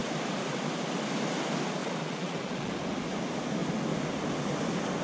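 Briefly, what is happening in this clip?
Breaking surf and a downpour of rain, heard together as one steady, even rushing noise with no distinct events.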